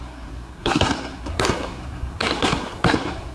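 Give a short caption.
Phantom Scatter Bugs low-noise 200-gram firework cakes firing.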